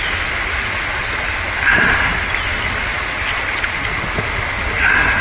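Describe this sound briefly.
Steady rush of a fast-flowing stream.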